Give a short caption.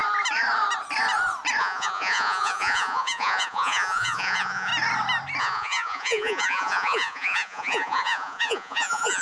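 Recorded decoy bird calls: a dense chorus of many overlapping, quickly repeated calls.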